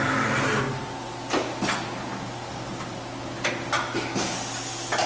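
Fadal CNC vertical machining center running a drilling program with coolant spray: a loud spray and cutting noise that drops away about half a second in. A steady hum follows, broken by half a dozen sharp clicks and knocks.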